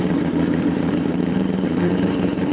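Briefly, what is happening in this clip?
Toyota Supra's straight-six engine running at a steady raised speed behind the exhaust.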